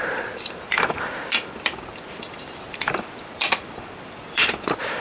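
Light clicks and knocks of plastic and wooden toy train pieces being handled and fitted onto toy flatbed trucks, about seven scattered clicks with the sharpest one near the end.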